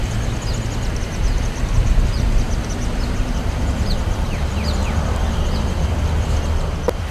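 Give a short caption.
Outdoor park ambience: a steady low rumble of wind on the phone microphone.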